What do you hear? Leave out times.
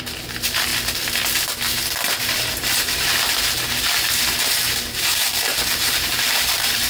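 A small mailed package being opened by hand.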